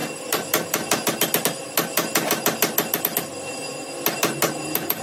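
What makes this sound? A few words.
hammer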